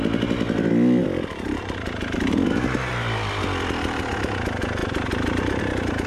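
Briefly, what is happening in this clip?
Honda CRF trail motorcycle engine revving in a series of surges, its pitch rising and falling.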